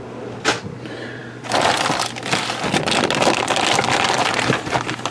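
Clear plastic bags crinkling as hands pick up and handle bagged plastic model-kit sprues. A single tap comes under a second in, then dense crinkling from about two seconds in.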